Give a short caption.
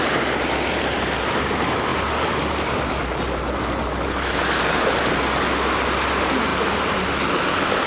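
Small waves washing in over the shallows and sand, each wash swelling and easing away in three long surges.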